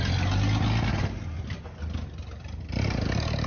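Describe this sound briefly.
Buda inline-six flathead petrol engine of a 1924 Maxim fire engine running just after being started for the first time in over 50 years.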